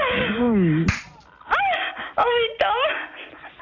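Voices making wordless, exaggerated moaning sounds that slide up and down in pitch, with a sharp smack about a second in and a few lighter clicks.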